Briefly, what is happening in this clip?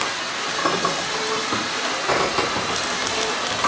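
Electric winch straining under load as it drags a 13,000 lb Haas VF-3 milling machine on timber skids over steel pipe rollers.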